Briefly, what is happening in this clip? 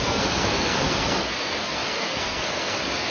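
Mountain stream rushing over boulders and small cascades.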